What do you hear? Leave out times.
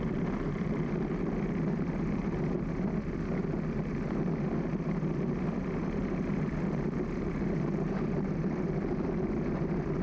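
Steady, unbroken rumble of a motorcycle riding along at a slow, even pace: its engine and wind on the handlebar-mounted camera, with traffic alongside.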